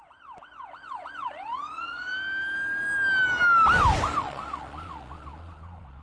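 Police car siren passing by: quick rising-and-falling yelps, then one long wail that grows louder, a loud rush about three and a half seconds in where the pitch drops sharply as it goes past, then fainter yelping as it moves away.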